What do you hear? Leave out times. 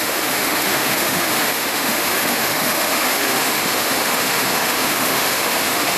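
Heavy rain pouring down steadily on a hut's corrugated metal roof, with runoff spilling off the roof edge.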